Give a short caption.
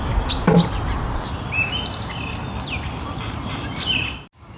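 Small birds chirping and trilling over a faint steady background, in a wordless outdoor stretch.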